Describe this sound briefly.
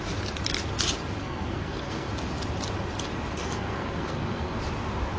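A few short, sharp clicks and scratches over a steady low rumble: a European badger's claws on stone paving slabs as it walks about.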